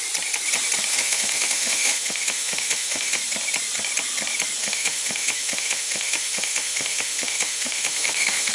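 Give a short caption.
Small model stationary steam engine running fast: a rapid, even stream of exhaust beats over a steady hiss.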